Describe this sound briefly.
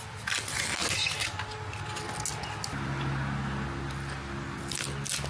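Adhesive backer film being peeled off the back of a plastic emblem.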